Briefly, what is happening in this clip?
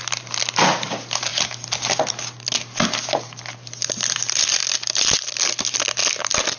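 Clear plastic wrapping on a trading-card mini box being torn open and crumpled by hand: continuous crinkling and crackling with many sharp snaps.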